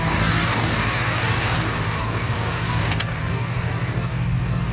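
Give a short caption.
Engines idle steadily.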